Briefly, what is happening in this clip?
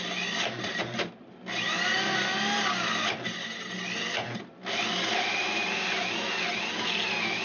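DeWalt drill spinning a hole saw through wooden wall sheathing boards, its cutting whine wavering in pitch as the saw bites. The drill stops and restarts briefly a few times.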